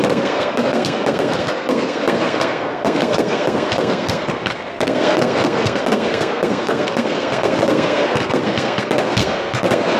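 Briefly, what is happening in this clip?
Aerial fireworks display: shells bursting in rapid succession over a continuous dense crackling of glitter and crackle stars, with only brief lulls.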